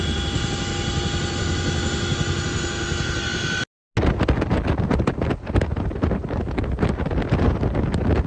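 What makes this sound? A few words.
wind noise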